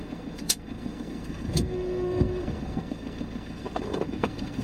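Camper van's diesel engine idling steadily just after starting, with a close, even low pulsing. A sharp click sounds just over half a second in, and a short held tone a little over one and a half seconds in.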